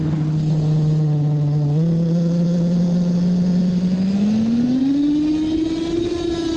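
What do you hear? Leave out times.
Two-stroke petrol engine of a Reely Rex X 1:5 RC buggy, heard from a camera mounted on the car.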